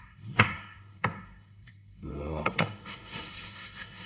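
Kitchen knife striking a wooden chopping board twice, about half a second apart, as kiwi skin is cut away. A short wordless vocal sound follows, then a soft rustling hiss.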